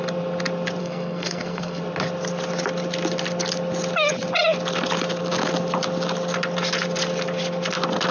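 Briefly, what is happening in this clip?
Photobook pages being turned by hand, with soft paper rustles and clicks over a steady hum.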